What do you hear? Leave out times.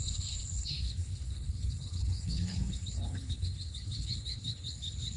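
Pondside ambience: high-pitched bird chirps and rapid insect trills, over a low steady rumble.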